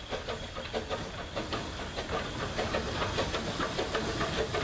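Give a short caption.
Narrow-gauge steam locomotive Dolgoch, a Fletcher Jennings 0-4-0 well tank, approaching and passing with its train.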